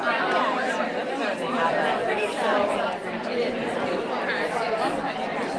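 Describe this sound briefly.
Crowd chatter: many people talking at once in a large room, a steady mix of overlapping voices with no single voice standing out.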